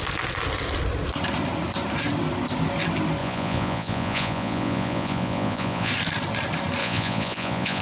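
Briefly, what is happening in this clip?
Crisp roasted makhana (fox nuts) crackling as they are crushed between the fingers, with pieces and seeds dropping into a steel bowl in scattered light clicks.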